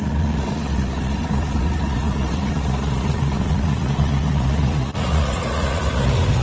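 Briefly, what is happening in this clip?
Steady drone of low-flying C-130 Hercules four-engine turboprop transport planes passing over.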